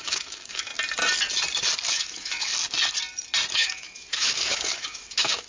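Metal spade scraping and digging through dirt full of buried glass, with repeated clinks and a brief ringing chink as the blade strikes bottle glass.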